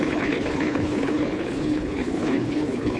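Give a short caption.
Small plastic chair's legs scraping across a tiled floor as a toddler pushes it along, a continuous grinding drone.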